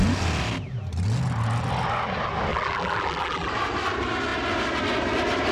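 A fixed-wing aircraft passing low overhead: after a brief dip about half a second in, its engine noise builds and sweeps past with a phasing whoosh.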